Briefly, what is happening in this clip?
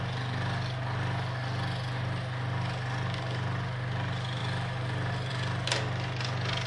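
Electric scroll saw cutting a piece of olive wood, its motor humming steadily while the blade rasps through the wood. A few sharp clicks and snaps stand out from the cutting.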